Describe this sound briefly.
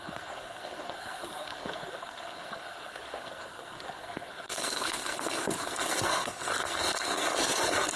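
River water flowing, a steady even wash.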